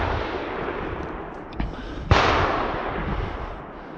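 Two gunshots about two and a half seconds apart, the first right at the start and the second louder, each followed by a long fading echo: finishing shots fired at a wounded buck.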